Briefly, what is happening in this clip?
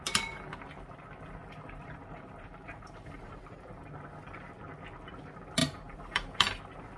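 Pot of pork stew simmering with a steady low bubbling, and a metal ladle clinking against the pot as broth is scooped out to taste.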